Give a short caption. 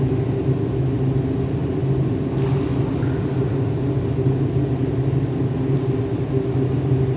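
Steady low machinery hum, a constant drone with a deep tone and a higher one above it.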